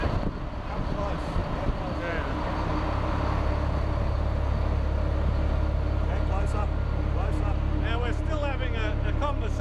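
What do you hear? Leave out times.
A Velocity 30 hovercraft's seven-blade, variable-pitch ducted propeller and its engine running at a steady speed: an even hum of engine tones with a fan rush.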